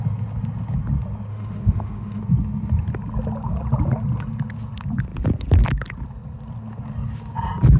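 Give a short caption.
Muffled underwater sound from a camera held below the surface: a heavy, uneven water rumble with gurgling.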